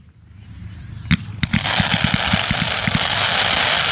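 Aerial fireworks bursting. After a quiet first second comes a sharp bang, then a quick run of dull thumps, then a dense crackling hiss from glittering gold crackle stars.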